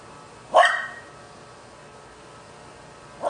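A dog barking twice at a tennis ball floating out of reach in a pool: one loud bark about half a second in, and a fainter one near the end.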